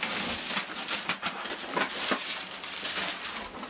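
Loose clear plastic packing bag crackling and rustling as a laser printer is shifted and turned on top of it, with many small crinkles throughout.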